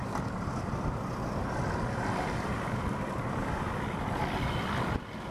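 Rescue boat's outboard engine running astern, heard over wind on the microphone. The sound dips suddenly about five seconds in.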